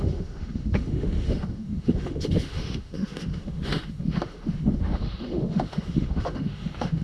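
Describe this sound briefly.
Wind rumbling on the microphone, with the steps and clothing rustle of someone walking a dry dirt footpath and scattered light knocks.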